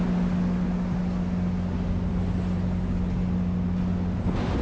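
Storm wind buffeting the microphone over heavy rain, with a steady low hum underneath that fades out near the end.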